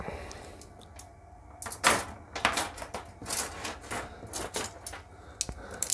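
Cable rods being handled on a workbench: a run of irregular clicks and knocks as the rods tap against each other and the bench.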